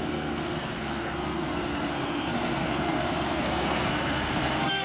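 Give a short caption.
Claas Lexion combine harvester running steadily.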